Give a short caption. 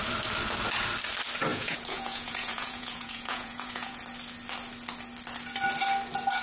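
Scrambled eggs and sliced mushrooms sizzling in a metal pan as a metal spatula stirs and scrapes them, with many sharp clicks of metal on metal.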